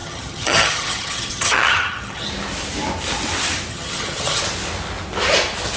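Plumbing parts being handled on a tiled floor: two sharp clacks about a second apart near the start, then a softer rustle of a plastic parts bag about five seconds in.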